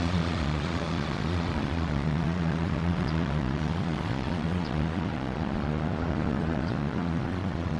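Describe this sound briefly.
Airbus A320-216's CFM56 jet engines heard from the ground as the airliner moves away after passing overhead: a steady low rumble that slowly fades.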